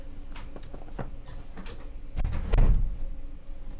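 A few light clicks, then a single dull thump nearly three seconds in: a vocal booth door shutting.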